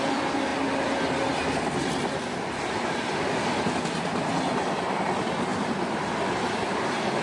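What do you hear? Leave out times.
Express passenger train passing at high speed close by: a loud, steady rumble of wheels on rail with a rapid clickety-clack of the coaches' wheels over the rail joints.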